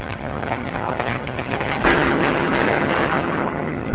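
A rapid string of five revolver shots from about halfway through, run together into one continuous blast with no clear gaps, on an old, noisy film soundtrack.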